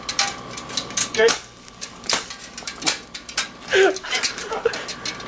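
Irregular sharp snaps and crackles of electrical arcing, 110 V mains current sparking against an aluminium pop can and burning holes in it, with a few louder cracks among quick small clicks.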